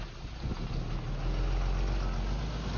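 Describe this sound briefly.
Heavy diesel engine of construction machinery running steadily.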